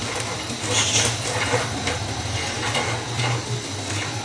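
Silicone spatula stirring chopped dry fruits in a non-stick frying pan, with light clicks and scrapes of the nut and date pieces against the pan, over a faint low hum.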